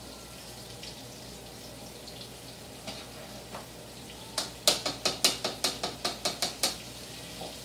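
Flour-dredged beef cubes frying in oil with a faint, steady sizzle. About halfway in comes a quick run of about ten light taps as a wire spider strainer is shaken and knocked against a mixing bowl to shake off excess flour.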